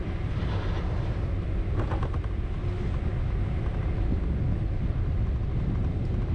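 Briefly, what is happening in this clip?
Steady low rumble of wind buffeting the microphone and road noise from a camera riding on a moving bicycle, with a few brief clicks and faint street sounds.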